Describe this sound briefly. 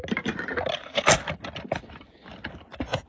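Rapid clattering and scraping of small hard objects being handled.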